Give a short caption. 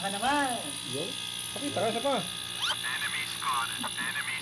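People talking over a steady mechanical hum with high-pitched whining tones.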